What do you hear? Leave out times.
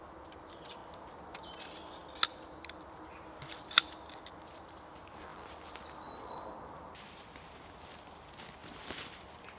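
A canvas pup tent being taken down on dry leaf litter.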